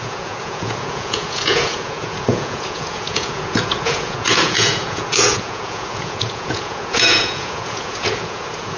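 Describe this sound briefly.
A metal spoon clinking and scraping against bowls as chopped chilies are scraped in and a marinade is stirred.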